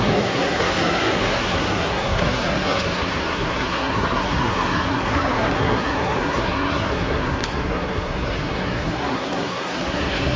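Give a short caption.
Boeing 737 jet airliners landing.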